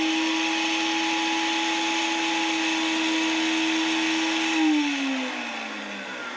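Kitchen mixer grinder running at a steady pitch, wet-grinding green chilli, ginger, curry leaves and coriander with a little curd in its small jar. About four and a half seconds in it is switched off and the motor winds down with a falling whine.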